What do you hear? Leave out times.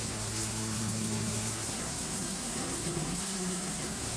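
Steady heavy rain falling on wet pavement, with a steady low hum underneath that swells and fades slowly.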